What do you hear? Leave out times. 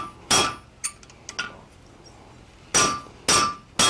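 Hand hammer striking a spring fuller on a red-hot steel bar at the anvil, necking in a shoulder.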